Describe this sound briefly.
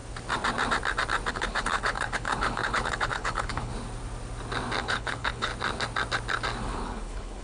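Abrasive cloth rubbed quickly back and forth by hand over a small plastic-and-metal electrical part, a dry scratching in bouts of rapid strokes with short pauses between them.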